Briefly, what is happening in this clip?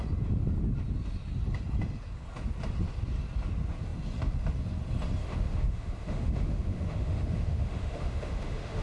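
Electric train of the 189 series running on the rails.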